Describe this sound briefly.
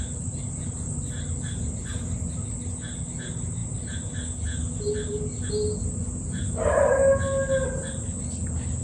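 Baby macaque giving short coo calls that fall in pitch, a faint one early.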